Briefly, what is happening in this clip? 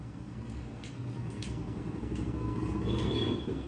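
A steady low motor rumble, with a few light clicks of jackfruit seeds being tossed and picked up off a tiled floor.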